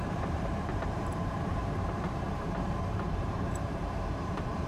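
Steady rush of airflow around a Duo Discus glider in gliding flight, heard as wind noise on the microphone, with a few faint clicks.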